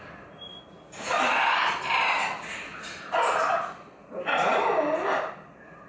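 Blue-and-gold macaw giving harsh squawks in three bouts: a long, loudest one about half a second in, then a short one and a longer one.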